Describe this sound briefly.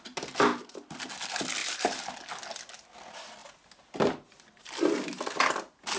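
Clear plastic bags around a mains charger and cables crinkling as they are handled, together with a moulded paper-pulp packaging tray being lifted and moved: irregular rustling and crackling with a few sharper knocks.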